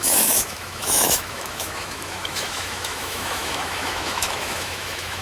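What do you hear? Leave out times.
A person slurping ramen noodles with chopsticks from a bowl.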